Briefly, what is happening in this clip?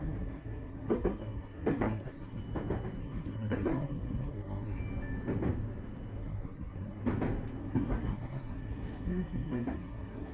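JR West 223 series electric train running, heard from the front of the leading car: a steady rumble with repeated clacks of the wheels over rail joints and points.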